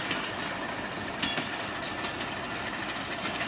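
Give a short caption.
Pakistan Railways PHA-20 Hitachi diesel-electric locomotive pulling a passenger train away from a standstill, its engine running under load.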